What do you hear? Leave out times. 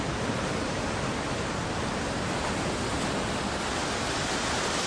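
Strong wind blowing over a rough sea, a loud, even rush of wind and surf.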